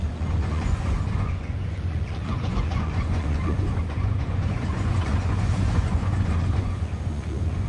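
Superyacht's diesel engines running at low idle during close manoeuvring, a steady low rumble.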